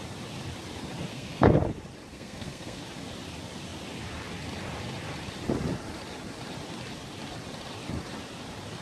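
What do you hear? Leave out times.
Wind blowing over the microphone above open sea water.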